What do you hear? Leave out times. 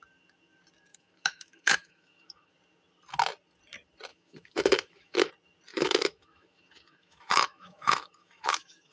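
Slate pencil being bitten and chewed with crisp crunches.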